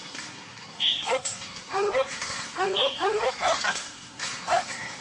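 Small dog giving a rapid series of short, high yips, starting about a second in and coming in quick clusters.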